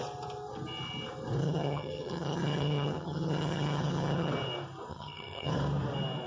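Caterpillar forklift reversing: its engine revs up and down as it backs away, and its reversing alarm beeps in a steady on-off rhythm from about a second in.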